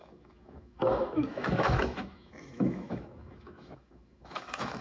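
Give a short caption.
A plastic gallon milk jug and a cup knocking down onto a wooden tabletop as milk is poured and the jug is put aside.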